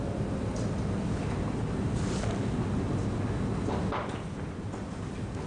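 Steady rumbling noise with a low hum running underneath, at about the loudness of the surrounding speech.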